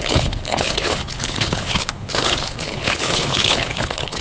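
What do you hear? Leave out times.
Plastic snack bags and candy wrappers crinkling and rustling as a gloved hand digs through them, in irregular bursts with a couple of brief pauses.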